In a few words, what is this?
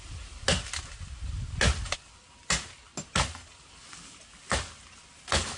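chopping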